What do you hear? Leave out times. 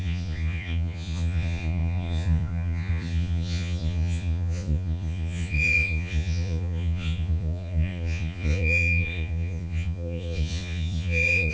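Wild birds calling in spring.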